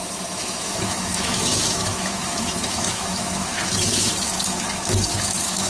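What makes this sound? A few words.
water tap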